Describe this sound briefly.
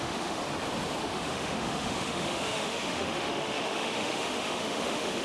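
Storm seas: a steady rush of breaking waves and surf with wind, swelling now and then as waves break.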